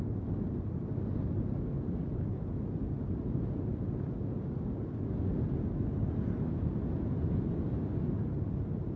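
Motorcycle riding along at a steady pace: an even, low rumble of engine and wind noise on the microphone.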